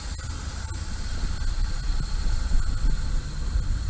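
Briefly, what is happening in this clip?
Steady hiss of nitrogen flowing through the gauge manifold and hoses into the refrigerant lines as the pressure is raised for a pressure test.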